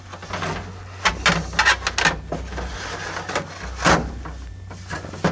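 A loose dash top being handled and set onto a car's dashboard: a run of light knocks, taps and scrapes, with one sharper knock about three and a half seconds in.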